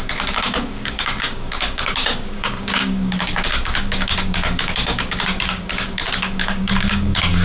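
Typing on a computer keyboard: a fast, irregular run of key clicks, several a second, as a line of text is typed.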